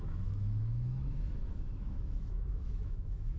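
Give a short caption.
BMW E39's diesel engine heard from inside the cabin, revving hard and dropping back again and again while the car is drifted on a snowy road.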